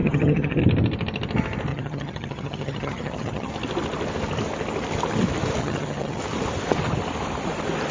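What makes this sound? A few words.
engine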